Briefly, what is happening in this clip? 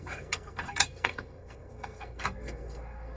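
Irregular light metallic clicks and scrapes as a steel hitch lock is shifted over a trailer coupling head to line up its holes.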